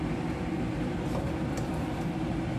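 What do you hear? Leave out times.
Hot wok sizzling and hissing as coconut milk hits fried stingray pieces, gradually easing.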